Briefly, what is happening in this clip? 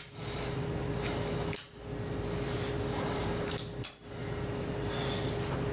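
A 4Sevens Maelstrom S18 LED flashlight being switched and handled.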